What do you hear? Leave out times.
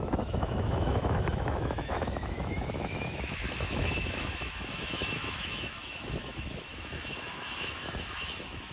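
Airbus A320-family airliner's twin jet engines spooling up to take-off thrust.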